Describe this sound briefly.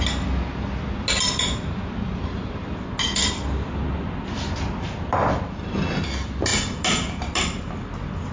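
Kitchen cookware and utensils knocking and clinking: a string of sharp clicks and knocks.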